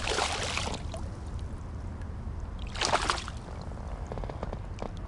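Water splashing twice as a hooked largemouth bass is grabbed at the surface by hand and lifted out by the lip: a longer splash just after the start and a shorter one about two and a half seconds in.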